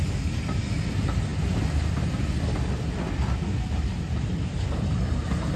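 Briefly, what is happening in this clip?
Steam-hauled passenger train, with Bulleid Pacific 34070 Manston at its head, pulling away: the coaches run past close by with a steady low rumble and a few clacks of wheels over rail joints.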